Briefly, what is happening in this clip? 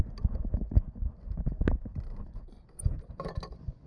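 Handling noise of clothing rubbing against a body-worn camera while hands knock and scrape on the metal skin of a Lake Buccaneer amphibian's wing and hull.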